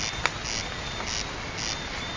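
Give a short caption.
Steady rain falling.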